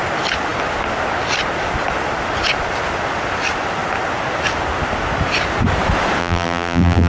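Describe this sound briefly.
Knife carving a wooden tent stake.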